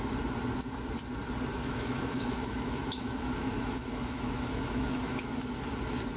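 Churro-dough-coated hot dogs deep-frying in hot oil: a steady sizzle with scattered small crackling pops. A steady low hum runs underneath.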